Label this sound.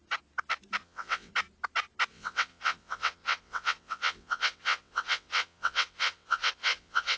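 partridge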